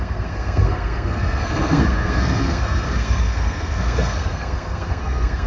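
Sleeper train running along the line, heard from aboard a passenger coach: a steady low rumble of wheels on rail with an even rushing noise over it.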